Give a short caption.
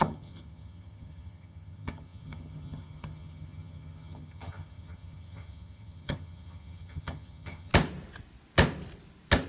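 Large kitchen knife chopping raw pork ribs on a wooden chopping board.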